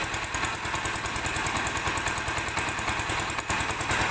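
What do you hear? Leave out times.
Diesel engine of a concrete mixer running steadily with a fast, even beat.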